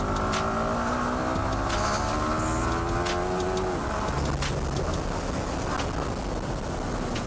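Yamaha R15M's 155 cc single-cylinder engine accelerating hard, its pitch rising steadily through a gear and breaking off about three and a half seconds in. After that, wind rushing over the microphone at speed covers most of the engine.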